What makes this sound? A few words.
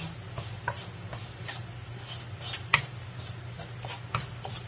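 sizzling butter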